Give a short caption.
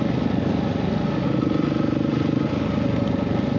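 Dirt-bike engines running under way at road speed.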